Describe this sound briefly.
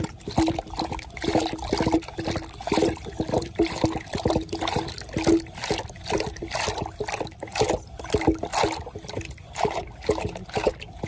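Curd and water slopping and splashing in a clay pot as a wooden churning stick (kavvam) is twirled back and forth in a quick, even rhythm, churning buttermilk to separate out butter.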